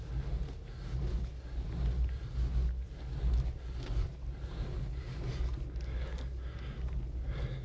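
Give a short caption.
Wind buffeting the microphone of a camera on a moving bicycle: a steady, uneven low rumble, with scattered light rattles.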